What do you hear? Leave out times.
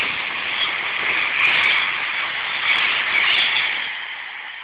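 Electric passenger trains passing at speed: a loud, steady rush of wheel and air noise.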